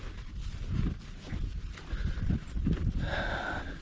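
Footsteps of people and a pack donkey walking on a grassy farm track: soft, irregular thuds and rustling, with a brief higher-pitched sound a little after three seconds in.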